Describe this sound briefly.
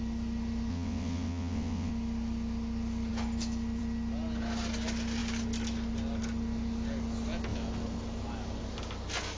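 A truck engine idling steadily with a low hum.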